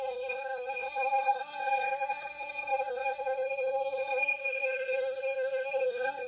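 One long blast of an EF55 electric locomotive's whistle: a steady, loud two-note chord that holds without changing pitch and fades out near the end.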